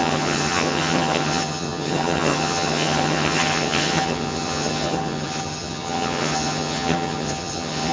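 Automatic poultry cut-up line running: steady, loud machinery noise with a short, even squeak repeating about two to three times a second.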